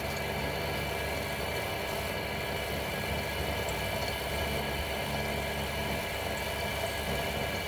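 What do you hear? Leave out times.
Mini mill running.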